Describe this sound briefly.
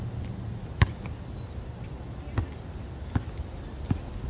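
A basketball bouncing on a concrete court.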